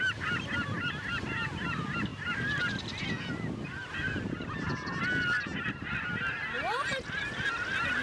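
A flock of gulls calling, many short squawks overlapping continuously, over a steady low rumble.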